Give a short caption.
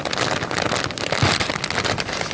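Tissue paper crinkled and rustled close to the microphone.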